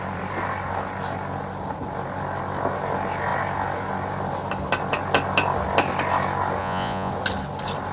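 Bricklayer's steel trowel scraping mortar and knocking on bricks along the top of a brick wall, with a quick run of sharp taps about five to six seconds in and a few more near the end. A steady low hum runs underneath.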